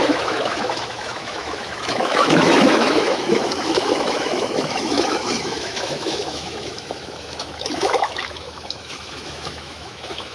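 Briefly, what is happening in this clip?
Small waves washing and splashing on the rocky shore in uneven surges that swell and fade.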